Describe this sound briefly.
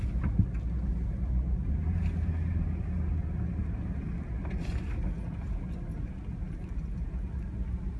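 Car engine running, heard from inside the cabin as a steady low rumble.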